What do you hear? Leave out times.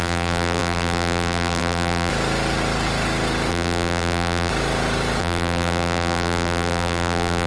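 The 7-horsepower single-cylinder engine of a Swisher 22-ton log splitter running steadily, with slight shifts in its note now and then.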